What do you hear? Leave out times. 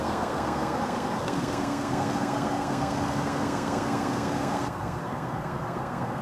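Outdoor ambience: a steady rushing noise with a low hum underneath, and small birds chirping.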